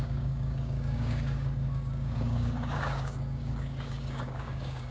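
Jeep Wrangler engine running at a low idle as it crawls down a steep rocky trail, the sound slowly fading as it moves away, with a brief crunch about three seconds in.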